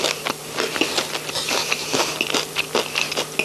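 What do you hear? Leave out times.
Close-miked chewing and biting of crunchy fried onion rings: a dense, irregular run of crisp crunches and mouth sounds.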